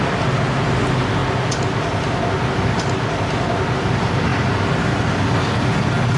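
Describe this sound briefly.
Steady low rumble of traffic and busy street-side eatery noise, with a few faint clinks of spoons and chopsticks against bowls.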